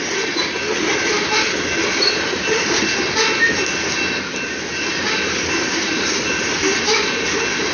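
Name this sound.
freight train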